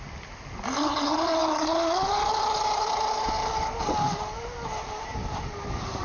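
Radio-controlled speedboat's 3600Kv brushless electric motor spinning a carbon-fibre propeller. Its whine comes in about half a second in and rises in pitch as the boat accelerates away, then holds steady at speed.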